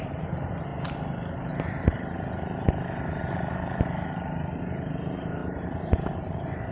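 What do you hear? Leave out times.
Steady low engine hum, with a handful of short, sharp clicks spread through it.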